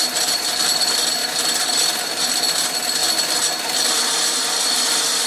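Atlas metal lathe running steadily, with its motor, belts and change gears whirring and a steady high whine, as the carriage feeds along the leadscrew on a thread-cutting pass in steel.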